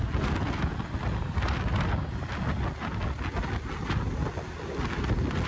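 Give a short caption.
Wind buffeting the microphone over the steady running noise of a moving vehicle.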